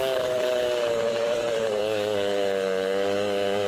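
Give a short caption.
Racing kart's 100cc two-stroke engine heard onboard at racing speed, its revs repeatedly dropping into corners and climbing again on the straights.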